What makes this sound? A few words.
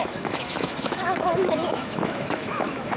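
shouting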